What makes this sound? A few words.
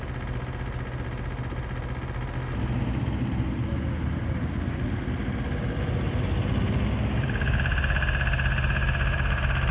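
missile launch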